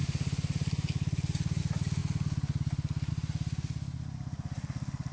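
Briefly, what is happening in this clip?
Kawasaki Mule UTV's engine running close by under light throttle as it backs a loaded boat trailer, with its tyres crunching over dry leaves and gravel.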